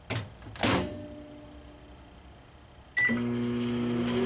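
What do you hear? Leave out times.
GE countertop microwave oven.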